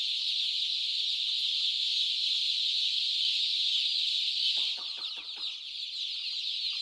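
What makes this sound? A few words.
chicks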